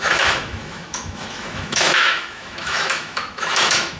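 Table hockey rods being pushed and turned and the puck being struck, passed from the right winger to the center and received: four short clattering sounds, the second the loudest.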